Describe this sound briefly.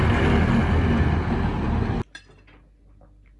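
Tractor engine running as the tractor drives past pulling a trailer: a loud, steady low rumble.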